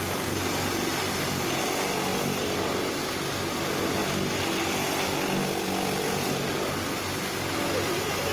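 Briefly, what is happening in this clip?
A pressure washer runs steadily: a motor drone under the loud hiss of high-pressure water spraying from an undercarriage cleaner's spray bar against the minivan's underside and the pavement.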